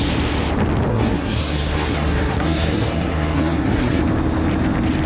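Spark SP200R-28 200 cc four-stroke motorcycle running at a steady road speed, picked up by the camera's own microphone, with a loud, continuous wind rumble over the engine.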